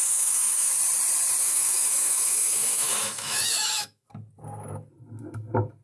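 Tap water running from a bathroom faucet into a glass bottle, steady and loud, cut off suddenly about four seconds in. A few light knocks follow, one sharp knock near the end as the glass bottle is set down in the sink.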